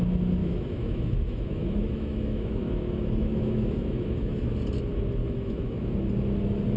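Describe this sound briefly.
2012 BMW 135i's N55 turbocharged straight-six heard from inside the cabin, pulling through the gears at speed.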